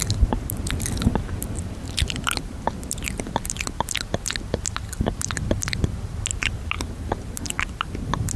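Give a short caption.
Close-miked ASMR mouth sounds.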